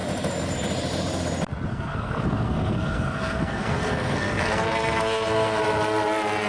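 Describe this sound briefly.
A radio-controlled model jet's engine runs with a high whine whose pitch slowly falls as the jet comes in to land.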